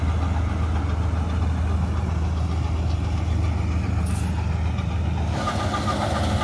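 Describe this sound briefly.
Gill 961 combine harvester running steadily as it cuts wheat.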